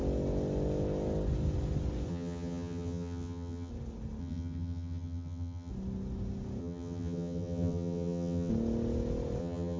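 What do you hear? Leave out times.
BMW M3 Competition's twin-turbo inline-six engine lapping a racetrack under hard throttle.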